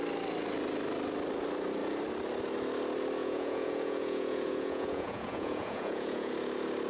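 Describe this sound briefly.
Go-kart engine heard from the driver's seat, running continuously with its pitch rising and falling as the kart accelerates and lifts off for corners.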